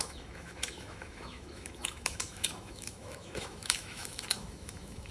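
Irregular sharp crackles and clicks of a leaf-wrapped food packet being handled and opened, with close-up chewing.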